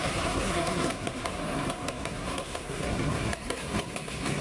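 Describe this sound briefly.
D13E diesel-electric locomotive hauling a freight train past.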